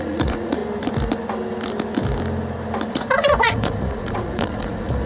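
Computer keyboard typing: quick, irregular key clicks. About three and a half seconds in, a short, wavering, high-pitched cry rises over the clicks.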